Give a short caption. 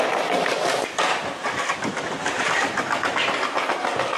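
Skateboard wheels rolling and rattling over rough pavement, with sharp clacks of the board popping and landing.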